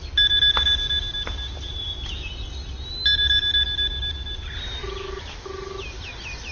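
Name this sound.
telephone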